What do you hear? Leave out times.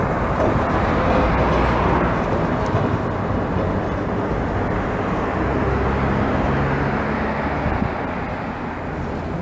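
Historic wooden tram running on street track, its wheels rumbling over the rails with scattered clicks as it passes close.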